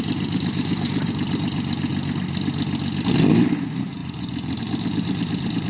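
Twin-turbocharged air-cooled flat-six of a 1977 Porsche 911 idling steadily, blipped once about three seconds in, then falling back to idle. The engine sound stops abruptly near the end.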